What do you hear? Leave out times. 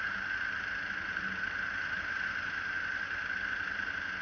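Kawasaki Ninja 300 parallel-twin engine idling while the motorcycle sits stopped in traffic.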